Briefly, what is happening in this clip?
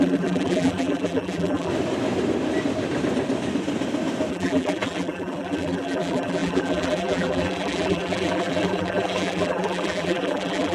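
Steel wheels of BNSF coal hopper cars clicking steadily over the rail joints as a long unit train rolls past at speed.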